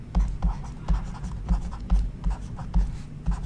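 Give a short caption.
Stylus strokes on a pen tablet as words are handwritten: short, irregular scratching and light tapping.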